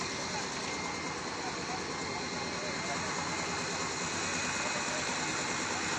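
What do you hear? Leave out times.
A truck-mounted well-drilling rig's engine running steadily, a constant mechanical drone with a faint high whine.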